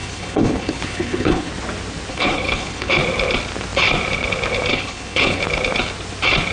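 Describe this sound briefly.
Telephone handled and dialed: two heavier knocks.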